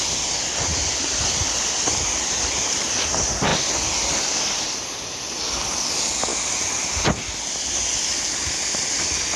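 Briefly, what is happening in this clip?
Mountain stream rushing steadily below a snowy path.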